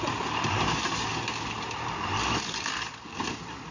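Lifted Hummer H1's engine working under load as the truck climbs onto a car, with a brief dip in level about three seconds in.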